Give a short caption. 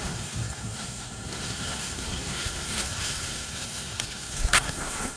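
Rustling and crunching of tall weeds and dry thistles as a dog and a person on foot push through overgrown vegetation.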